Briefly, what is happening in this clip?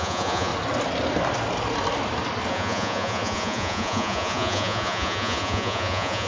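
Märklin H0 Flying Scotsman model locomotive running with its sound decoder switched off: only the whirr of its motor and the rolling of its wheels and coaches on the track.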